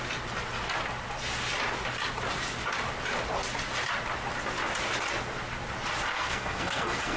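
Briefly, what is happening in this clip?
Paper handling at a lectern: pages rustling and being turned, with irregular short crackles and soft knocks throughout.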